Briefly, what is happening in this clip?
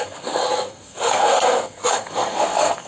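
Plastic toy fire ladder truck being handled and pushed on a hard surface. There is a string of sharp plastic clicks and knocks.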